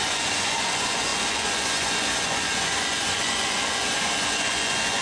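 Hair dryer blowing steadily, a constant rushing hiss with a few faint steady tones.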